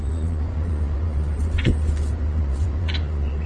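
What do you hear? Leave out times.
Caged white-eared bulbul giving a few short, scattered chirps over a steady low hum.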